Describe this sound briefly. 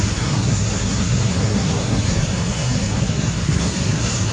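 Steady low background rumble.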